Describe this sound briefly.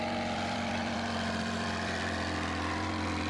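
Tatra 8x8 trial truck's diesel engine working hard under load as it pushes through mud and water, its tyres churning the mud.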